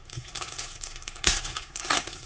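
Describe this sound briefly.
Foil trading-card pack crinkling and crackling as gloved hands grip the top and work to tear it open.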